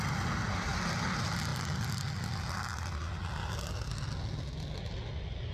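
F-35 fighter jet's engine running loud and steady as the jet moves along the runway, with a deep rumble under a broad hiss. The hiss thins out near the end.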